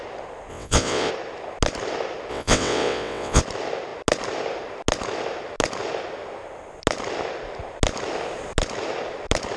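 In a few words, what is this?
pistol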